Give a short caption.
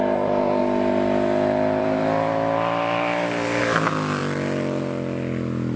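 KTM 790 Duke's parallel-twin engine through an Austin Racing RS22 exhaust, accelerating past.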